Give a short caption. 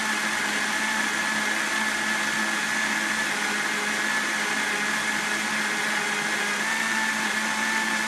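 Vitamix blender motor running steadily, working through a thick load of raw vegetables including beets.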